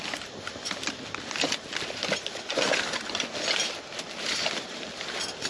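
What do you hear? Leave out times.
Rummaging through a camp pack: bag fabric and plastic packets rustling and crinkling, with scattered small clicks and knocks of gear.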